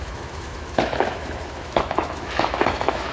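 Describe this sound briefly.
Fireworks going off.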